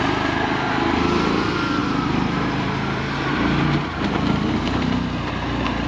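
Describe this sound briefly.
Small engine of a six-wheel amphibious skid-steer ATV running under load as it drives over rough ground, its pitch shifting a little with the throttle.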